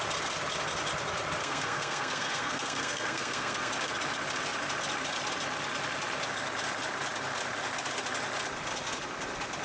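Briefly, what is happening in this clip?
Type 69-II tank's V12 diesel engine idling steadily, with a few abrupt changes in tone and level.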